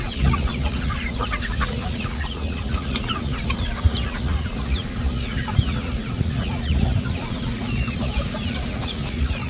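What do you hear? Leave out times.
A large flock of chickens clucking and calling all at once, a dense, constant chatter.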